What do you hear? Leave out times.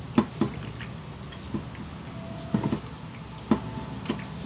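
A bare hand squelching a thick yogurt-and-spice marinade through a bowl of small fish.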